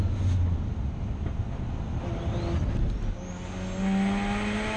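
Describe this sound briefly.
Turbocharged 13B rotary engine of a Mazda RX8 race car accelerating hard.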